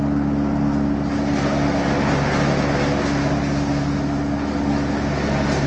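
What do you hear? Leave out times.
Electric-motor-driven forage chopper running with a steady hum, its blades chopping grass stalks in three louder, rougher stretches as bundles are fed in, and running lighter in between.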